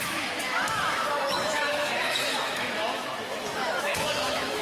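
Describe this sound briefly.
Basketball game sound in a gym: a basketball dribbled on a hardwood floor and sneakers squeaking, under steady overlapping voices of players and spectators calling out, echoing in the large hall.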